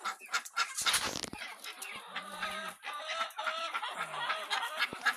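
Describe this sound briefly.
A flock of hens clucking and calling over one another.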